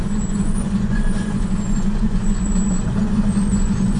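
Vehicle engine running with a steady low drone as it drives slowly, heard from on board.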